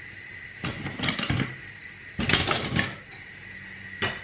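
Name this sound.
kitchen utensils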